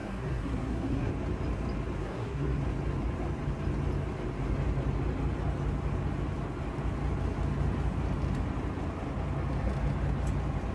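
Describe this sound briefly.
Sportfishing boat's engine running with a steady low drone.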